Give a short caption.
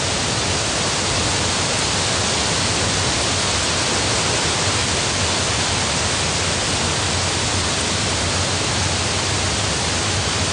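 Steady, even hiss-like noise with a low hum underneath, unchanging throughout, with no distinct events.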